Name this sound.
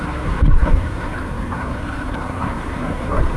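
wind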